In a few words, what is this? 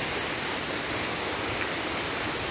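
waterfall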